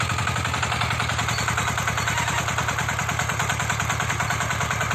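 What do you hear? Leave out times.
Motor Sich walk-behind tractor's single-cylinder engine chugging steadily under load while pulling a harrow through ploughed soil.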